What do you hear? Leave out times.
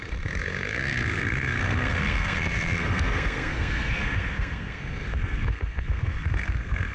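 Motocross bike engine at race speed, its revs rising and falling over and over, with heavy wind buffeting on the camera's microphone.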